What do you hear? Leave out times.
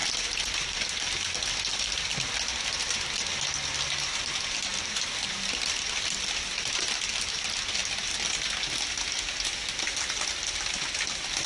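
Light rain falling steadily.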